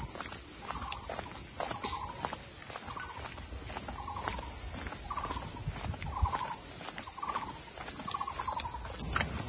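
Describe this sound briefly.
Steady high-pitched drone of insects.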